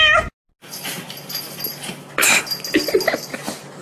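A cat's short meow, falling in pitch. After a brief gap, a cat hisses once sharply, then growls briefly and low.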